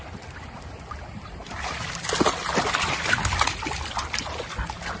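Dogs splashing as they wade through shallow water, over a steady wash of water. The splashing grows louder and busier about two seconds in.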